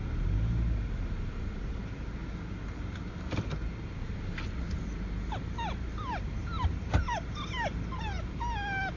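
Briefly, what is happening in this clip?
Wirehaired dachshund whining and yipping with excitement at nearing home.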